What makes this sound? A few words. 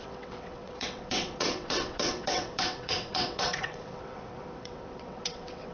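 hammer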